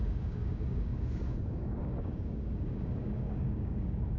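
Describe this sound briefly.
Freight car rolling at speed, heard from a rider on board: a loud, steady rumble and rattle of wheels on rail, with an occasional sharp click.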